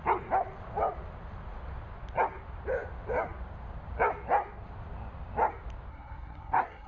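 A dog barking in short, sharp barks, about ten in all, coming singly and in twos and threes with pauses between them: alert barking at something unseen that the owner doubts is there.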